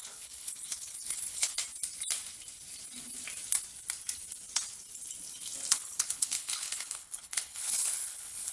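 Mustard seeds, cumin and curry leaves crackling in hot oil in a small pan as a tadka, with a scatter of sharp pops. Near the end comes a loud hissing sizzle as the hot tempering is poured into the simmering rasam.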